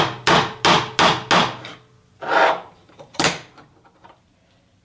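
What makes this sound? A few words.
hammer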